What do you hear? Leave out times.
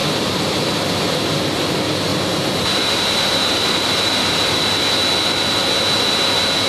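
Military transport aircraft's engines.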